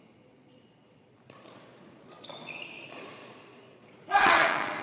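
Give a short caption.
Badminton rally: racket strikes on the shuttlecock and players' shoes on the court.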